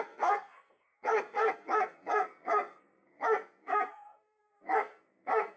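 An animal giving a series of short, pitched barking calls, about three a second, in bouts broken by brief pauses.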